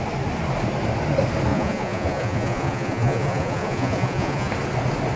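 Water flowing in a rocky canyon pool: a steady, even rushing hiss.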